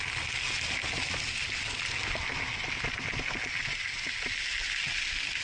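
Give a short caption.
Mountain bike tyres crunching over a loose gravel road, a continuous crackling full of small clicks.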